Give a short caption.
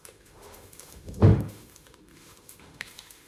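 Hands kneading and squeezing a large mass of wet, glossy slime.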